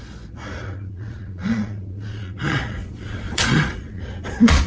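A person breathing hard in quick gasps, with a few short strained grunts, and two sharp slaps, one about three and a half seconds in and a louder one near the end.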